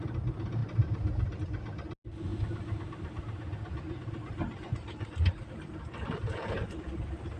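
A vehicle's engine running with a steady low rumble, heard from inside the cabin. The sound cuts out for an instant about two seconds in.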